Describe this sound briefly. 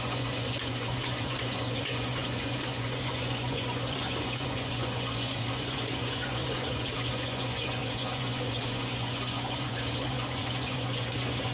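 Reef aquarium sump running: a steady rush of water over a low, even pump hum.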